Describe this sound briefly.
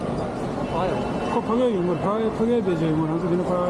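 Busy traffic-and-crowd noise under a concrete canopy: a voice talking nearby over a steady rumble of vehicles.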